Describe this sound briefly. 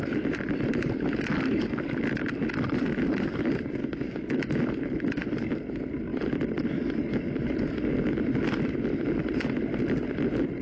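Mountain bike ridden at speed over a trail: steady rolling and wind noise on the microphone, with frequent small clicks and rattles.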